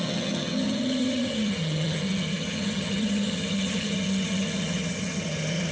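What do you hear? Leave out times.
Diesel engine of a John Deere super farm pulling tractor running flat out through a full pull with the sled.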